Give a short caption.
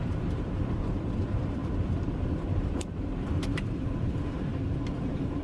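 Two-wheel-drive pickup truck driving on a snow-covered road, heard from inside the cab: a steady low rumble of engine and tyres, with scattered light clicks.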